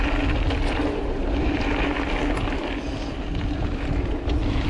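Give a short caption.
Mountain bike riding fast over a dirt and loose-rock trail, picked up by a bike-mounted camera: wind rush and rumbling tyres with a steady hum, and sharp knocks and rattles as the bike hits bumps and stones, loudest a few times along the way.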